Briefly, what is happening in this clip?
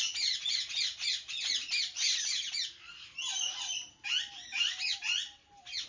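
Parrots squawking.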